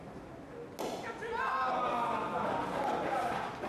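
A single sharp crack of a cricket bat striking the ball about a second in, followed by loud shouting voices.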